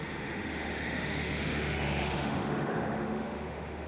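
A vehicle passing on the road, its engine and tyre noise swelling to a peak about halfway through and then fading.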